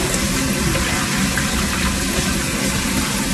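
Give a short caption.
Kitchen tap water pouring into a stainless steel pot of blanched chwinamul while a hand swishes the greens through the water, the third and final rinse.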